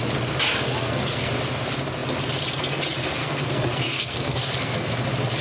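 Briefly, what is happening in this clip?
Concrete mixer's engine running steadily at the building site, with repeated short scraping bursts of shovels working sand and gravel.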